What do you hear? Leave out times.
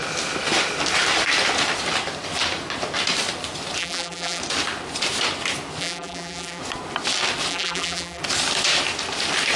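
Groenendael puppies scrambling and play-wrestling on a floor of spread newspaper: irregular crinkling and rustling of paper with scrabbling paws and small clicks.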